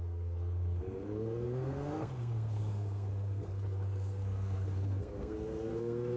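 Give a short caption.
Can-Am Maverick X3's turbocharged three-cylinder engine running through a muffler-delete exhaust while driving a dirt trail: a steady low drone.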